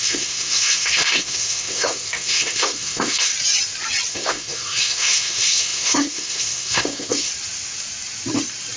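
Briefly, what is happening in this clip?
Shallots, garlic paste and green chili sizzling in hot oil in a frying pan, with a spatula scraping and tapping against the pan as they are stirred.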